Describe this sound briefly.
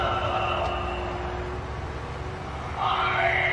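Motorised graveyard-ghoul tombstone decoration running through its routine: the ghoul's head rises behind the stone and sinks back while its recorded voice track plays in three bursts over a steady electric hum.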